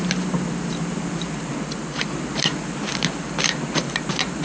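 A handful of sharp, irregular clicks and taps from a small hand tool and a hook being worked in the hands, mostly in the second half.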